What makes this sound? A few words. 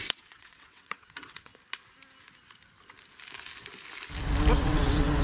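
buzz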